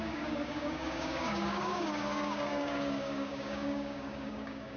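Turbocharged 4G63T four-cylinder of an all-wheel-drive automatic 1G DSM drag car at full throttle down the quarter mile. Its pitch rises off the line, then drops a step about one and a half seconds in at a gear change, and the sound fades as the car pulls away.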